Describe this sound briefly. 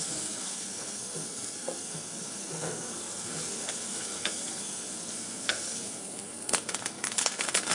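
Herbs and aromatics frying in hot oil in a frying pan.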